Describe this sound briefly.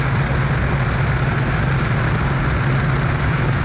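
Light propeller aircraft's engine running steadily at high power during the takeoff climb: a constant low drone that does not change in pitch, with rushing air noise over it.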